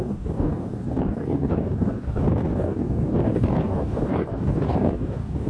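Wind buffeting the microphone in an open field, an uneven rumbling rush that rises and falls.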